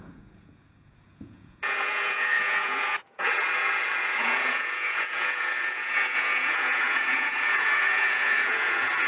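Band saw ripping a sheet of 3 mm plywood, the blade screeching with a high, steady squeal. It starts suddenly about one and a half seconds in, after a quiet stretch, and breaks off very briefly a moment later.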